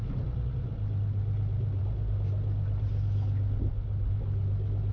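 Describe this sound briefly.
Outboard motor running steadily, a constant low hum.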